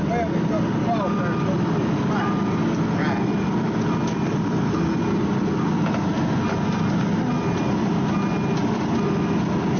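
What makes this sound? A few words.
heavy equipment engine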